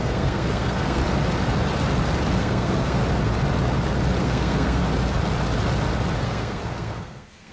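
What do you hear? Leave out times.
Heavy rain pouring down, heard from inside a vehicle: a loud, steady hiss of rain with a deep rumble underneath.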